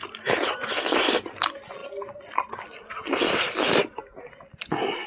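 Close-miked eating: a man chewing a mouthful of cooked silkworms with rice, with wet crunching and smacking in several bursts and sharp clicks between them, as his fingers scoop more food from the bowl.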